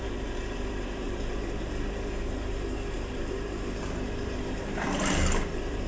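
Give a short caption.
Industrial lockstitch sewing machine humming steadily while it waits.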